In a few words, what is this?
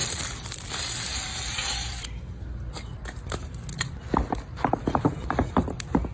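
charcoal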